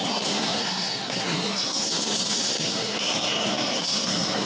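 Basketball game on a hardwood gym floor: sneakers squeaking in short high-pitched chirps and a ball bouncing, echoing in a large hall, with a sharp thud near the end.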